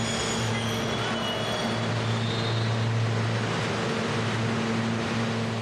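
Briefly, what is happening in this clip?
New York City subway train rolling along a station platform: a loud steady rumble with a low motor hum underneath.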